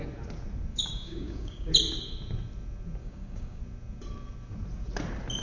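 Badminton rally in a large hall: a few sharp racket strikes and high squeaks of court shoes on the wooden floor, the loudest about one and a half seconds in.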